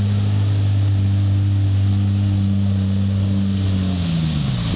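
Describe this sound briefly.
Jeep engine running steadily under load as it drives through deep water.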